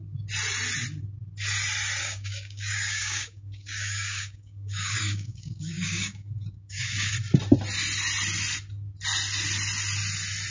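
Aerosol spray can of primer spraying in about ten short hissing bursts, each half a second to a second and a half long, with brief pauses between.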